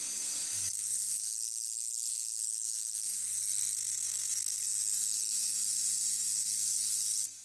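Coil tattoo machine buzzing steadily, run off the power supply while its voltage is adjusted. The buzz gets louder about half a second in and cuts off shortly before the end.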